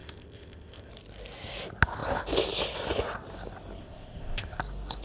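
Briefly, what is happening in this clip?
Close-up mouth sounds of eating: chewing.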